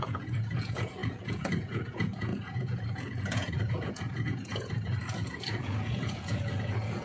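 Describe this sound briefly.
Small boat's outboard motor running at low trolling speed, a steady low drone.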